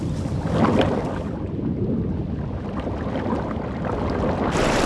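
Shallow river water running over gravel, a steady rushing hiss that swells briefly about a second in and grows brighter near the end.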